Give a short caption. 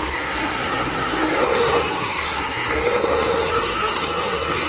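Tractor engine running and revving up and down, with a high whine that rises and wavers along with the revs.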